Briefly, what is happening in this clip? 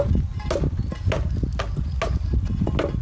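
A rattan sword striking a pell of stacked rubber tyres, about eight sharp whacks in a fast, uneven series, over a steady low rumble.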